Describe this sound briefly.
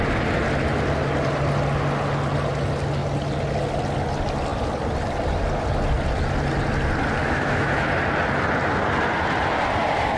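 Turbofan engines of a Boeing 787 airliner running at taxi power as it moves and turns on the ground.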